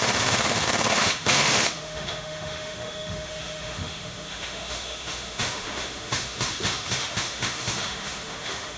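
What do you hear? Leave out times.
Factory shop noise.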